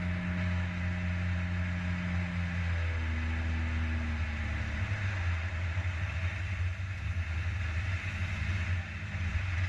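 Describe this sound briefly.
Boat motor running under way, with water and wind rushing past.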